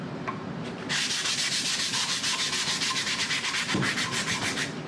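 Hand sanding of a wooden cutting board with sandpaper: quick back-and-forth rubbing strokes that start about a second in and stop near the end. It is a last pass to smooth the board's remaining rough patches.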